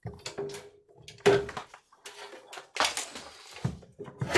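The metal chassis of a vintage Kikusui OP-31C vacuum tube oscilloscope being slid forward out of its sheet-metal case: scraping of metal on metal with several knocks, the loudest about one and a half, three and four and a half seconds in.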